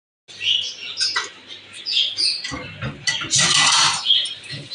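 Small birds chirping in short, repeated calls, starting about half a second in. A brief burst of noise about three and a half seconds in is the loudest sound.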